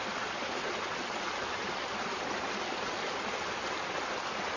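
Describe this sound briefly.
Rapid, turbulent water of a small river rushing and splashing, recorded close up: a steady, unbroken rush with no change in level.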